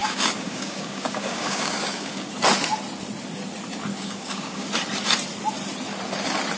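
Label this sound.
plant stalks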